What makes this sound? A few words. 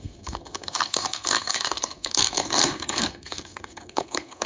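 card pack wrapper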